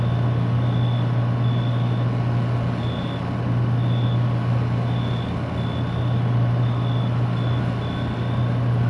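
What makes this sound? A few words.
siren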